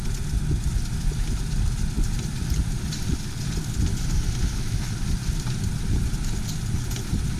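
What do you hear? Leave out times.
A vehicle on the move: a steady, low, rough rumble of engine, road and wind noise.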